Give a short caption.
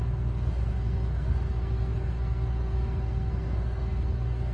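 Combine harvester running steadily while stopped, heard from inside the cab: an even low drone with a constant hum.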